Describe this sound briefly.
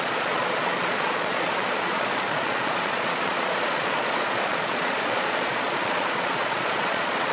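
Alpine mountain river cascading as white water over rocks in a narrow rock gorge: a steady, unchanging rush of water.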